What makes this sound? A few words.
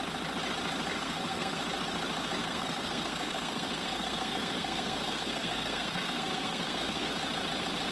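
engine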